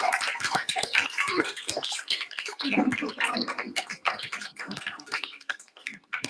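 Small audience applauding, the clapping loud at first, then thinning out and dying away over the last couple of seconds.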